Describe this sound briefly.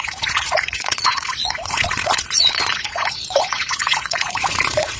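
Small birds bathing in a shallow pool, flicking and splashing water in quick faint bursts, with a few short high chirps in the first part.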